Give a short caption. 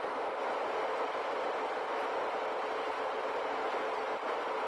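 Jet airliner cabin noise during the climb after takeoff: a steady rush of engines and airflow with a steady hum running through it.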